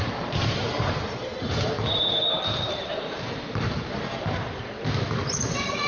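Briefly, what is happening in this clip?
A basketball bouncing repeatedly on an indoor court during a game, under steady spectator chatter echoing in a large gym.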